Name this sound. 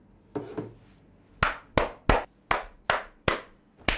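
hand clap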